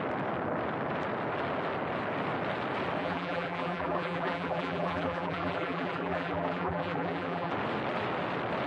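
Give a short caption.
Steady wind rushing over the microphone of a roof-mounted camera on a moving car, with road noise from the car underneath.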